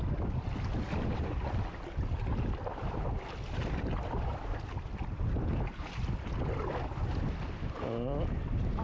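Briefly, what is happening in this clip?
Steady wind buffeting the camera's microphone over the splash and lap of sea water around a kayak.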